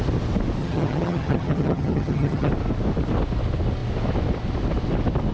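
Loud, steady wind buffeting the microphone on a 2022 Bennington pontoon boat under way, with the rush of its motion through the water beneath.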